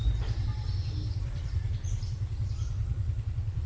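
Background room noise with a steady low hum and a few faint, short, high bird chirps.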